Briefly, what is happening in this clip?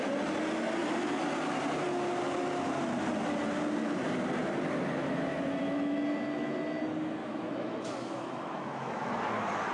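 Ladder tender fire truck leaving on a call, over steady street traffic.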